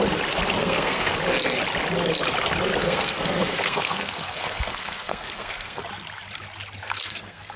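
Water lapping around a kayak on calm water, with light wind noise and a few short clicks, fading and then cutting off abruptly near the end.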